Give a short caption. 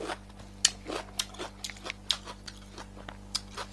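Close-up eating sounds of a person chewing and biting a hand-eaten meal of pork curry and rice: irregular crunches, wet mouth clicks and smacks. A steady low electrical hum runs underneath.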